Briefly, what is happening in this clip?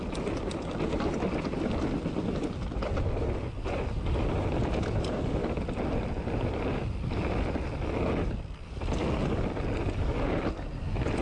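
Wind buffeting the ride-along camera's microphone and the tyres of a YT Capra mountain bike rumbling over the trail.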